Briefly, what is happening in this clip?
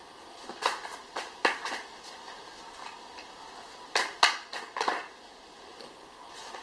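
An oracle card deck being shuffled by hand: crisp rustling and snapping of cards in about four short spells with quieter pauses between.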